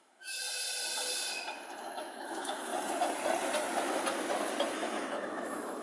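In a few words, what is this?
steam locomotive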